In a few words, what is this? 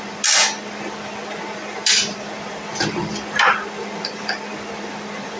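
welder wire feeder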